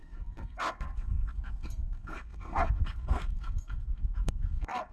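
Dog panting in short, irregular breaths while jumping up on a person, over a low rumble that cuts off sharply near the end; one sharp click a little after four seconds in.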